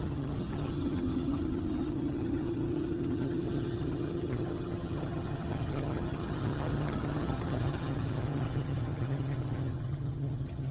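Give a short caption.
Onboard sound of a race-tuned Lambretta two-stroke scooter engine held at high revs, its pitch climbing slowly as it pulls along the straights, over a steady rush of wind and road noise.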